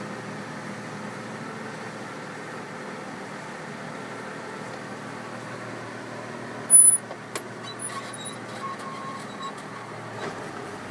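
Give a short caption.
Diesel engines running steadily: a John Deere 6900 tractor heard from its cab.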